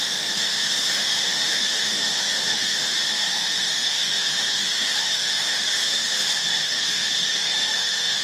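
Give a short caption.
Steady, high-pitched insect chorus that drones on without a break or change in pitch.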